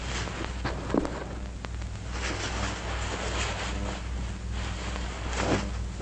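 Cloth rustling as a man takes off his hat and coat, with one sharp knock about half a second in, over a low steady hum.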